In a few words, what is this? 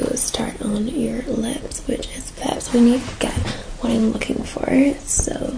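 voice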